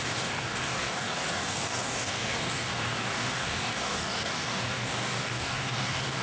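Steady outdoor background hiss with a faint low hum. A few faint high chirps sound about one and a half to two and a half seconds in.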